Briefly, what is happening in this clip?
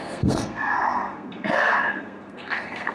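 A person breathing hard and sharply through the mouth, a quick run of loud breaths, from the burning heat of a super-hot chili chip.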